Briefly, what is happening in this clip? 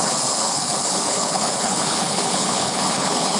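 Propane torch burning steadily, its flame held against a fire-proof-coated panel.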